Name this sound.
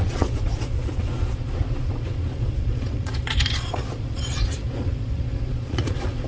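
sewing machine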